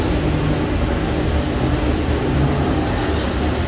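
Steady low background hum of building ventilation and equipment noise, with no distinct events.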